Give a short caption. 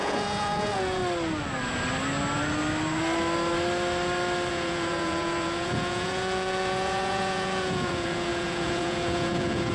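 Bixler 3 RC plane's brushless electric motor and pusher propeller running as a steady whine over wind rush.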